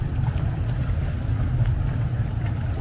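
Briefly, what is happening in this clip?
Steady low rumble of idling machinery aboard moored motor yachts, even in loudness throughout.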